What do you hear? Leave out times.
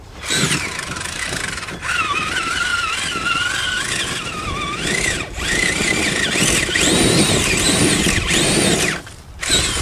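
Traxxas Summit RC truck's brushed 775 electric motor and geared drivetrain whining in bursts, the pitch rising and falling with the throttle as the truck works up a steep dirt slope.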